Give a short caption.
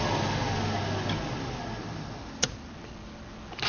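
Emco Compact 5 CNC lathe running, its spindle motor and axis drives making a steady many-toned hum.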